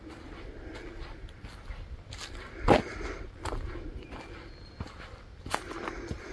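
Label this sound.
footsteps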